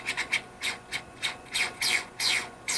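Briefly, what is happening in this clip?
A small metal tool scraping the plastic gear cover of a toy quadcopter's motor pod in short repeated strokes.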